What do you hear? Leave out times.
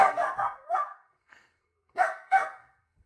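Dachshund puppies barking in play.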